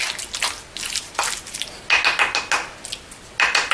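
Wooden spoon stirring and mashing chunky guacamole in a rough lava-stone molcajete, with soft squishing and quick runs of scraping clicks as the spoon rubs against the stone sides. The clicks come in two bunches, about two seconds in and again near the end.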